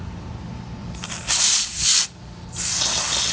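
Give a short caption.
Two hissing blasts from an aerosol can fired through its red extension straw onto small carburetor parts.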